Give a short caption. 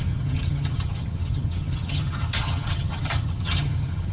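Exam gloves being pulled on.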